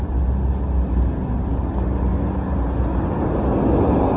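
Steady outdoor background noise: a strong low rumble with a hiss above it, swelling slightly near the end.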